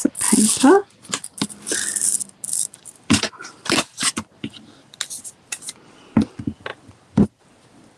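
Cut-out paper collage shapes being lifted off a sheet of card and handled on a tabletop: scattered paper rustles and light taps, several loud short ones about three, three and a half and six and a half seconds in.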